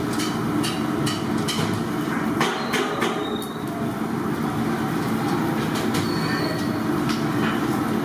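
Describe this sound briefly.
Steady roar of a busy commercial kitchen around a charcoal tikka grill.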